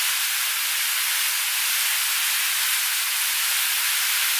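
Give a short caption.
Battered banana slices frying in hot oil in a pan on a portable gas stove.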